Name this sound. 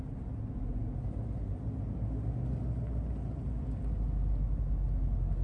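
car exhaust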